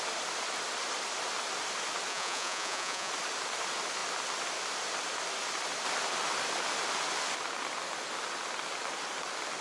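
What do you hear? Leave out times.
Steady rain falling as a dense hiss.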